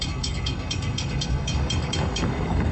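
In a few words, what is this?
crossing bell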